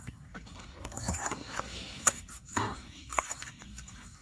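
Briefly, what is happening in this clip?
Plastic sleeve pages of a ring binder of trading cards being turned and handled, faint crinkling with scattered small clicks.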